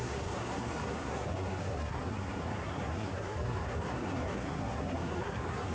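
Steady low outdoor rumble picked up by a camcorder microphone, with no distinct events.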